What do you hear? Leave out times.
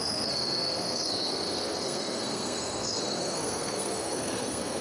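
Dark ambient soundscape.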